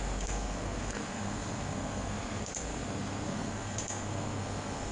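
Computer mouse button clicking a few times, sharp and light: once about half a second in, faintly a moment later, then a quick press-and-release pair near the middle and another about four seconds in. A steady low hum runs underneath.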